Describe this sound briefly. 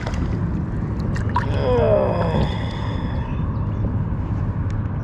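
Shallow river water splashing and sloshing as a sauger is released by hand, over a steady low background noise.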